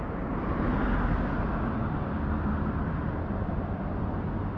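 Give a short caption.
Kenworth semi trucks and other heavy diesel traffic passing on a highway: a steady low engine drone with tyre noise, several vehicles going by one after another.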